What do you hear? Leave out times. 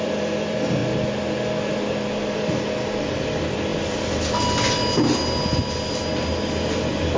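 KONE traction elevator running with a steady low hum.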